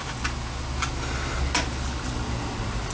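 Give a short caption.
Small, sharp clicks and taps of a nylon belt clip, screws and a screwdriver being fitted to a Kydex holster shell.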